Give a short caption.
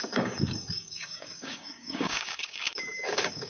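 Clicks and knocks of hands working a car's dashboard controls.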